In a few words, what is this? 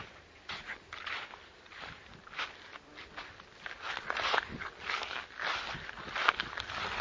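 footsteps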